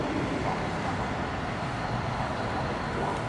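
Steady low background rumble with faint voices.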